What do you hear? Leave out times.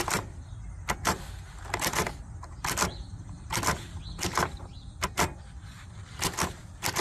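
1943 Hermes Baby portable typewriter being typed slowly, key by key.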